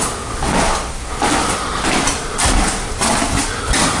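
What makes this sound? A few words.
footsteps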